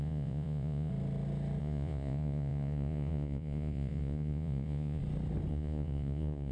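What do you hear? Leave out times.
Indian V-twin motorcycle engine running at highway cruising speed.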